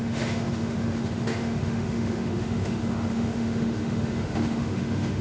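Steady room hum with a low drone, and a couple of light clicks and rustles about half a second and a second in as children handle books and pens.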